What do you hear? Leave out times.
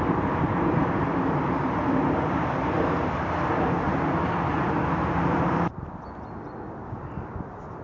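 Twin-engine jet airliner climbing out after takeoff overhead.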